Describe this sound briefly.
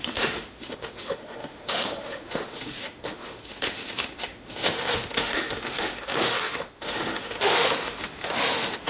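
Hands unpacking an action figure from its cardboard window box: rustling cardboard and rapid clicks of tape and flaps being worked open.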